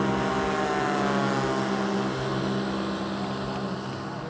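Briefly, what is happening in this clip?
Engine and propeller of a large-scale propeller-driven RC warbird model flying low on landing approach, giving a steady droning note.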